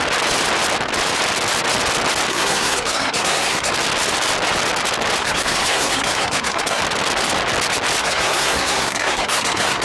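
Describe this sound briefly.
Steady rushing wind on the open deck of a moving ferry, blowing across the microphone with a fine crackle throughout.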